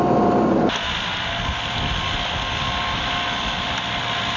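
Iseki TLE3410 compact tractor's diesel engine running steadily under load, driving a PTO rotovator through soil at a slow crawl, with a steady whine over the engine. The sound changes abruptly about a second in, thinner in the bass and hissier on top.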